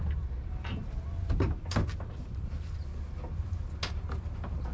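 Scattered knocks and clunks of gear and rugs being handled, about five sharp hits, over a steady low rumble.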